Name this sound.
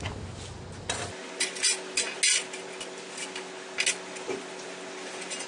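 power cutter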